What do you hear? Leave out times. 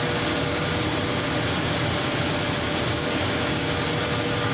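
Fish-processing machinery running.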